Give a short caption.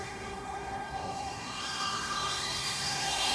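Single electric motor and propeller of a Spirit 600 mini flying wing flying overhead.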